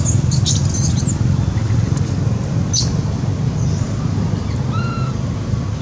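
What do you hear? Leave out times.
Birds chirping in a few short, high clusters.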